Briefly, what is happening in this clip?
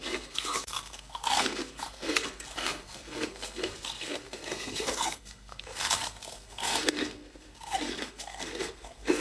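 A person biting and chewing soft shaved ice close to the microphone.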